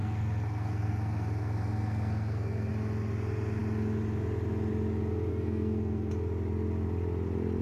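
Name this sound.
diesel engine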